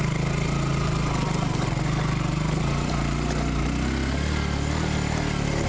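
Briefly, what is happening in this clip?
Motorcycle engine running steadily as the bike is ridden, its note rising and falling slightly with the throttle.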